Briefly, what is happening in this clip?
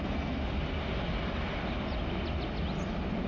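Jet airliner engines heard from beside the runway during a landing roll, with wind buffeting the microphone.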